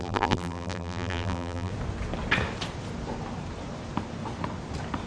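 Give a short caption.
Tennis ball impacts on a hard court.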